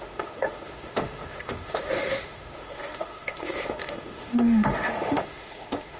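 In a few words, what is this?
noodle slurping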